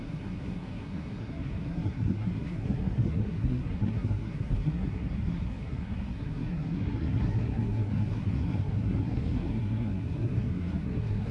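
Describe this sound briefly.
Jet airliner's engines and rolling rumble heard inside the cabin while taxiing.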